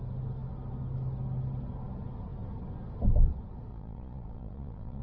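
Car driving, with steady engine and road noise heard from inside the cabin. A single short, loud, low thump comes a little over three seconds in.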